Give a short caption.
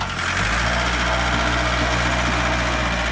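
Iseki TA417 tractor's four-cylinder Isuzu engine running steadily with a low hum.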